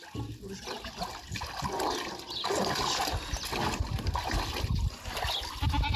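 Liquid splashing and sloshing in a wooden trough as a goat is dunked in insecticide dip to kill lice. A goat bleats near the end.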